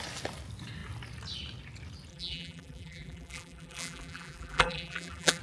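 Water dripping and trickling out of a bucket of soaked hay as it is pressed down to drain, with a few sharp taps near the end.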